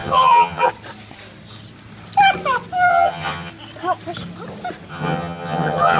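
A dog whining and yelping at a wheelbarrow in short calls that bend in pitch, with a rough, rasping growl-like call about halfway through: an agitated dog.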